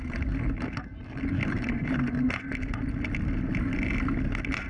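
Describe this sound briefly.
Electric scooter ride heard from a low-mounted camera.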